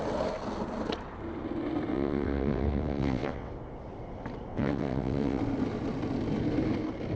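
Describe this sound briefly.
Skateboard wheels rolling on pavement, with several sharp clacks of the board hitting the ground.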